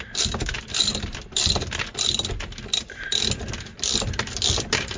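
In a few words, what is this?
socket ratchet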